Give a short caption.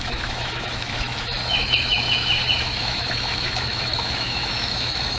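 Steady trickle of water in a backyard koi pond, over a steady high whine.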